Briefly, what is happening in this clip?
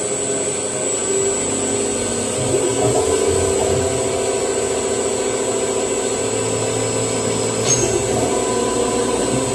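CNC milling machine engraving an aluminum bar with a fine pointed cutter: a steady high-pitched whine over a hum.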